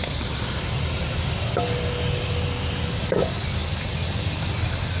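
Cumin and red chilli powder frying faintly in hot oil in a wok for a tadka. Two sharp knocks about a second and a half apart as the pan is handled.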